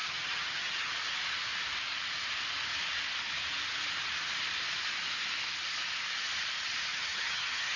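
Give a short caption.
HO scale model freight train rolling along sectional track: a steady rushing hiss of its wheels on the rails.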